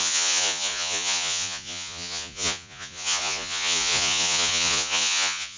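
A small plastic zip bag of diamond-painting drills crinkling as it is handled, a dense run of crackles that stops near the end.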